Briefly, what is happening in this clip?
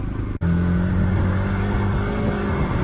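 Motorcycle engine running under way, heard from the rider's position on the bike.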